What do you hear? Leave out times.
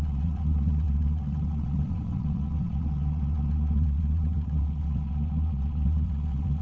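BMW M3 engine idling steadily, a low running note with a slight flutter, at an idle the owner calls not perfect.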